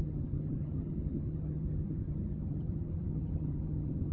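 Steady low rumble of a jet airliner's cabin in flight on final approach: engine and airflow noise heard from a window seat over the wing, even and unbroken.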